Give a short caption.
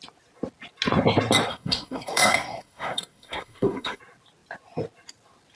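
Close-up wet eating sounds: lips smacking and chewing on soft beef trotter meat, made up of many short sharp clicks. Fingers pick through the curry in a ceramic bowl, with a few light clinks against it.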